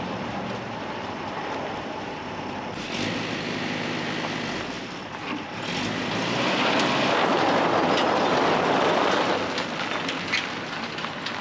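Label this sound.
jeep engine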